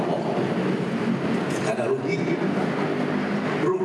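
A man talking into a microphone over a steady rumbling background noise.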